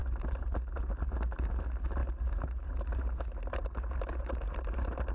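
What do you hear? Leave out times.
Continuous rumble and rattle of a wheeled dog-rig rolling over a rough grass-and-dirt track, with a steady low wind rumble on the microphone.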